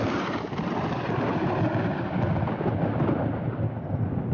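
Loud thunderclap that starts suddenly and rumbles on, slowly fading over about five seconds. Near the end a short steady beep tone cuts in over silence.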